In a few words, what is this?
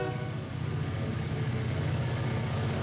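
train horn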